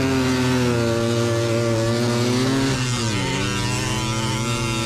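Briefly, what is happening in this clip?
Tuned Balkan 50 moped's small two-stroke engine being ridden hard, its pitch rising and falling with the throttle.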